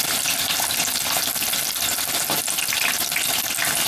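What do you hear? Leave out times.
Breaded pork cutlet deep-frying in a pot of hot oil.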